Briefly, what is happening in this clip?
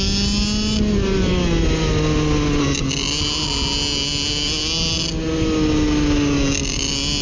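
Iame X30 Super 175 cc two-stroke shifter kart engine at racing speed. Its pitch climbs and drops off again several times, with sudden jumps in pitch between them.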